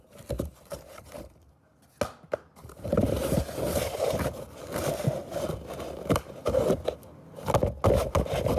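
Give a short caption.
Cardboard scraping, rustling and knocking right at the phone's microphone, irregular and in bursts, as the phone moves about inside a torn cardboard box.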